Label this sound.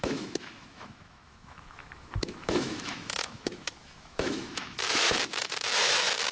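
fireworks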